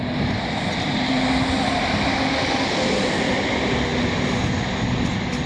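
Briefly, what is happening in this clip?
City bus passing close by.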